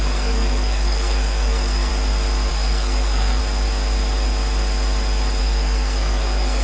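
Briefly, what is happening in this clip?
Steady low electrical hum with a faint hiss and a few thin steady tones above it; nothing else happens.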